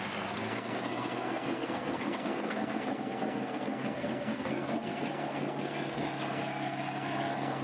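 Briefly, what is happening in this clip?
Mud bog truck's engine held at high revs as the tyres churn and throw mud.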